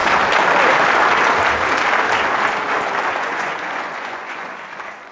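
Audience applauding, fading out over the last couple of seconds.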